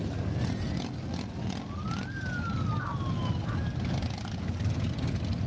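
A mass of Harley-Davidson V-twin motorcycles rumbling as they ride past at parade pace. About two seconds in, a brief siren-like tone rises and then falls.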